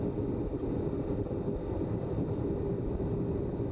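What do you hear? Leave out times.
Airliner cabin noise: the jet engines and rushing air make a steady, deep noise.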